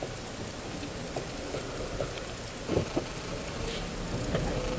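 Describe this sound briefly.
Low, steady rumble of a car's engine and cabin heard from inside the moving car at low speed, with scattered light clicks and ticks.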